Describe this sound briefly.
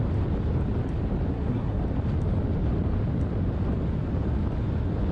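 Steady wind rush over the microphone of a low-mounted action camera on a car at track speed, with road and tyre noise and the car's running gear underneath.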